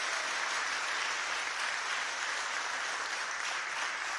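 Loud, steady applause from a congregation clapping.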